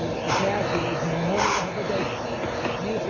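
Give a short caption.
Upright vacuum cleaner running with a steady whine and rush of suction through its hose and attachment tool, as the nozzle works over a car's plastic centre console.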